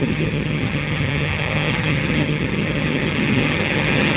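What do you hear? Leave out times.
Cessna 152's four-cylinder Lycoming engine and propeller at full takeoff power, climbing out after takeoff.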